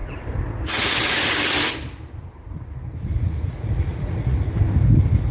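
Compressed air blowing off from an electric locomotive's pneumatic system: a sudden loud hiss about a second in, lasting about a second before it cuts away, over a low rumble.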